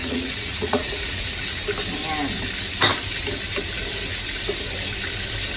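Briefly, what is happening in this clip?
Rice cakes tipped into a pan of boiling water and stirred with a wooden spatula, giving a few knocks against the pan.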